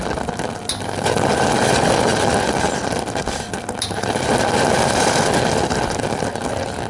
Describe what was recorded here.
cooking a pot of oatmeal on an inductive stove.